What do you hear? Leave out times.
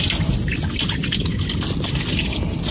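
Water lapping and trickling against a small boat's hull in irregular small splashes and ticks, over a steady low rumble of wind on the microphone.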